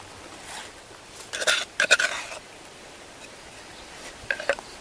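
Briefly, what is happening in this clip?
Light clicks and scrapes of hand food preparation.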